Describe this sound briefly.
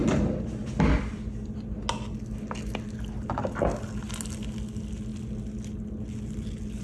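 A wooden rice paddle fluffing freshly cooked sticky rice in a glass baking dish: soft squishing and scraping as the rice is scooped and turned, with a few sharp knocks of the paddle against the glass.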